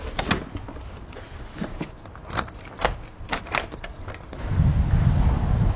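Keys jangling and a door being shut and locked by hand, a quick string of sharp clicks and knocks from the key, latch and lever handle. About three quarters of the way through, a loud low rumble takes over.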